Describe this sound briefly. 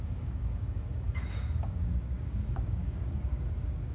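A wooden spoon stirring noodles in a frying pan, giving a few light knocks and clinks against the pan, over a steady low rumble.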